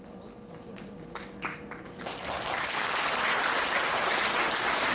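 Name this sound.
applause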